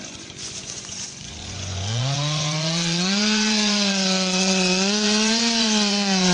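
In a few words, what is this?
chainsaw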